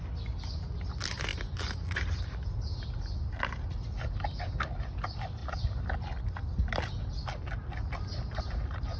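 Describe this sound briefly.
Giant panda biting and chewing a bamboo shoot: a run of irregular crunches.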